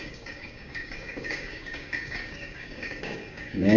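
Light scattered clicking and patter from a dog's claws on a tile floor as she jumps up at a seated man's legs. Near the end, a man's voice hums a long, loud 'hmm' that rises and then holds.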